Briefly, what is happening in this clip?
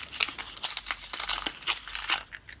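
Thin aluminium foil wrapper of a Kinder Surprise chocolate egg being peeled off by hand, crinkling in many small crackles.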